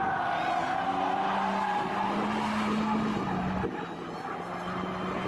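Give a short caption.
Fox-body Ford Mustang drifting: the engine revs up and down again and again through the slides while the tyres squeal on the asphalt.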